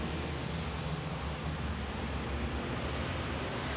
Osloer Straße, Soldiner Kiez, Wedding, Berlin, Deutschland - Osloer Straße at the corner of Grüntaler Straße - Intersection with heavy traffic
Osloer Straße at the corner of Grüntaler Straße - Intersection with heavy traffic. Osloer Straße has four lanes plus two tramway lanes in the middle.
[I used the Hi-MD-recorder Sony MZ-NH900 with external microphone Beyerdynamic MCE 82]
Osloer Ecke Grüntaler Straße - Vielbefahrene Kreuzung. Die Osloer Straße hat vier Fahrspuren zuzüglich zweier Tramgleise in der Mitte.
[Aufgenommen mit Hi-MD-recorder Sony MZ-NH900 und externem Mikrophon Beyerdynamic MCE 82]